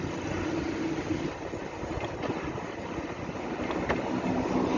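Riding noise on a bicycle: wind and road rumble on the microphone, with a motor vehicle's engine humming steadily underneath.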